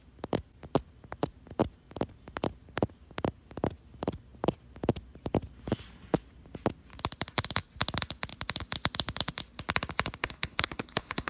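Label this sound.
tapping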